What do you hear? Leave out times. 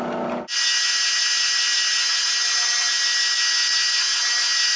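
Benchtop drill press: a few clicks and knocks of handling.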